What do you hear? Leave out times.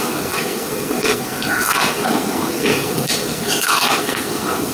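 A person chewing sushi close to the microphone.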